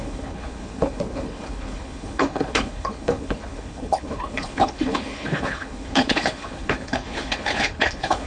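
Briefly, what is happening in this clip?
Glass and metal parts of a glass siphon coffee maker handled and fitted together: scattered sharp clinks and light knocks, irregular throughout.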